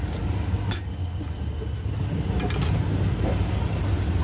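A few sharp clicks of a knife striking a chopping board, one about a second in and a close pair past the middle, over a steady low background rumble.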